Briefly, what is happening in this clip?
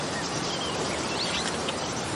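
Outdoor ambience: a steady background noise with many birds chirping in short, scattered calls.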